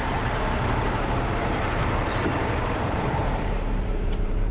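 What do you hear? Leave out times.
2007 Kenworth dump truck's diesel engine running steadily.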